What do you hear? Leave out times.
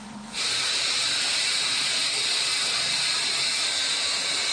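Flatbed tow truck machinery running while a car is unloaded.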